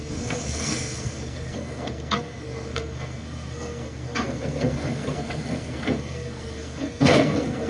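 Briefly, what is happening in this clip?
Caterpillar 336 hydraulic excavator's diesel engine running steadily while it digs and loads a dump truck, with scattered clunks of earth and rock.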